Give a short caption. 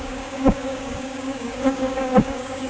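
A swarm of Asian honeybees (Apis cerana indica) buzzing steadily in and around a cloth swarm catcher.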